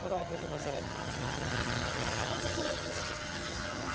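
A motor vehicle passing on a wet road: a steady engine hum under a tyre hiss that swells around the middle and eases off. A voice trails off at the very start.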